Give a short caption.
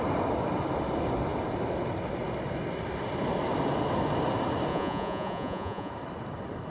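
Sea waves breaking and washing up over a pebble beach.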